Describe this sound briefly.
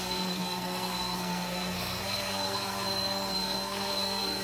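Upright vacuum cleaner running steadily.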